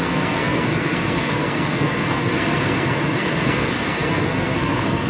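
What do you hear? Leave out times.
Steady road noise inside a moving car's cabin: tyres and engine at cruising speed, even and unbroken.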